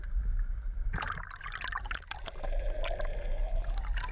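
Water splashing and gurgling as a GoPro camera is dipped under the sea surface about a second in, then many short clicks and bubbling sounds heard underwater through the camera housing.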